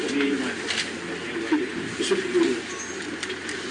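Pigeons cooing in low, wavering phrases over faint background voices, with a few sharp clicks about a second in and twice more a little after two seconds.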